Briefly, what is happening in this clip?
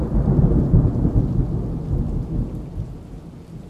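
Thunderstorm.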